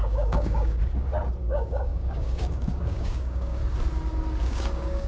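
A dog barking in short yips, in two bursts in the first half, over a steady low rumble.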